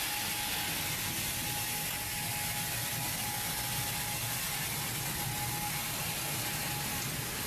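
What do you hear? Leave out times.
Wravor industrial band sawmill running: a steady hiss with a thin constant whine, broken by a few short sharp knocks.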